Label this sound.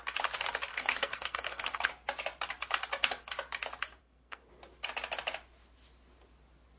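computer keyboard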